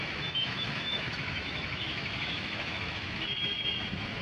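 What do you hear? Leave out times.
Busy road traffic: motorbikes, scooters, auto-rickshaws and a bus running past, with short horn toots now and then.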